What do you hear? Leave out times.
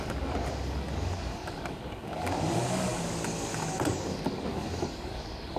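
Plastic trim clips of a BMW E90 rear door's inner pull handle snapping loose as a screwdriver pries the handle cover off.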